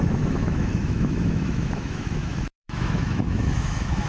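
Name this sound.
vehicle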